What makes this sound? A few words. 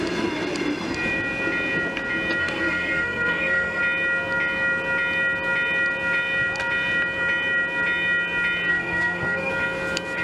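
train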